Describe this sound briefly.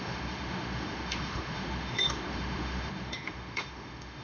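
Metal spoon clinking against a glass bowl while scooping soup: several sharp, short clinks with a brief ring.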